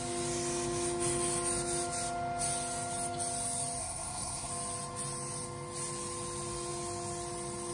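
Single-head CNC router cutting cabinet-door panel profiles into MDF: a steady spindle whine under the hiss of the bit cutting, dipping briefly a couple of times and the cutting hiss stopping near the end.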